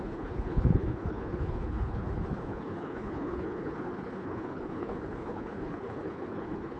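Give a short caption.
Steady background hum and hiss of room noise, of the kind a running fan makes, with a few soft low thumps scattered through.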